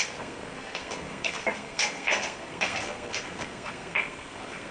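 About a dozen small, irregular clicks and taps of hands handling the wires, connectors and mounting hardware at a ceiling electrical box while fitting a new smoke detector base.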